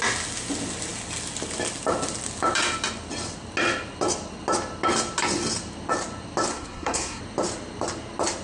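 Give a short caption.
Spatula scraping and knocking against a steel kadai as scrambled egg is stirred.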